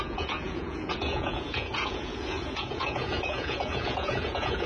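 Metal ladle clanking and scraping against a wok as fried rice is tossed and stirred, the strokes coming quicker from about two and a half seconds in, over the steady low rush of the gas wok burner.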